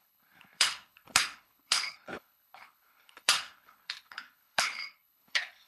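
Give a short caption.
Rawhide mallet striking red-hot 3/16-inch sheet steel on an anvil and over a hot cut hardy, spreading open a fold. Sharp blows come in quick runs of several strikes.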